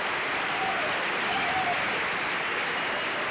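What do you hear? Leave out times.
Studio audience applauding.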